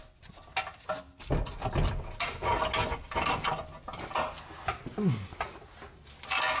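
Irregular metallic clicks, clanks and scraping of a steel U-bolt being worked into place around a rusty crossmember under a Subaru WRX, with a dull knock about one and a half seconds in.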